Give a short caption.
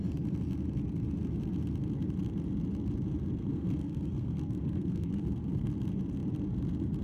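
Steady, low-pitched cabin noise of a Boeing 737-900 climbing after takeoff: its CFM56-7B turbofans and the rushing air heard from inside the passenger cabin.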